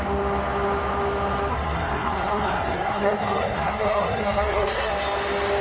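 A group of diesel-electric freight locomotives passing close, with a steady engine drone over a deep rumble. About four and a half seconds in, a brief high hiss joins it.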